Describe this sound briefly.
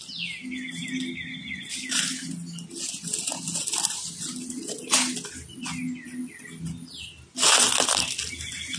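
Gloved hands clearing a woodland flower bed, pulling at plants and dry leaf litter with intermittent rustling and crunching.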